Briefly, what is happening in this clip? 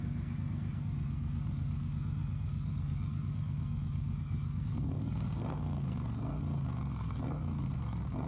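Triumph Bonneville Bobber's 1200 cc parallel-twin engine idling through a decatted Black Cone Engineering Martini ("cocktail shaker") exhaust with an X-pipe.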